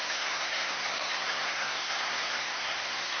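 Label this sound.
rain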